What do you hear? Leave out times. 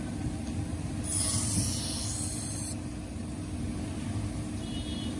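Large grinding wheel running with a steady motor hum.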